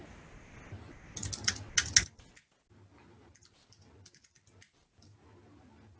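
Computer keyboard typing, faint: a quick run of keystrokes about one and a half seconds in, ending in the loudest taps, then a fainter, sparser run a second or so later. This is a password being typed at a terminal prompt and then typed again to confirm it.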